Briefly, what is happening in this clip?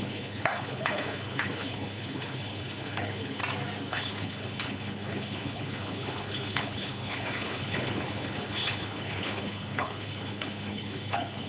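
Long-handled steel spatula scraping and turning chicken masala on a large flat iron griddle, the food sizzling as it fries.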